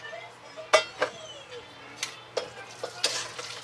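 A spatula scraping and knocking against a frying pan as food is stirred and sizzles lightly. There are several sharp clinks, the loudest about a second in.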